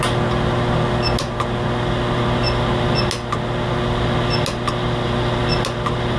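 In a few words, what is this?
arc welder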